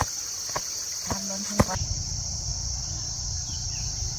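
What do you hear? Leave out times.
Steady high-pitched drone of insects.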